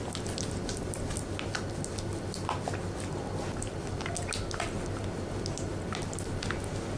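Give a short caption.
Silicone spatula stirring thick chocolate ganache and melting butter in a glass bowl: soft sticky squelches and small clicks throughout.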